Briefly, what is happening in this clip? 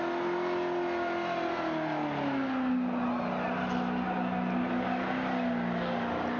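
Holden ute's engine held at high revs through a burnout, the revs sagging and climbing back several times.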